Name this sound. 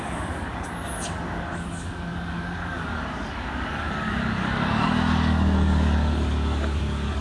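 vehicle engine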